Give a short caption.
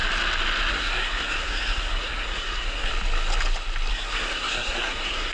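Wind rushing over a helmet-mounted camera at speed, with a steady hiss from a speed trike's wheels rolling on asphalt; the level swells and dips a little as the ride goes on.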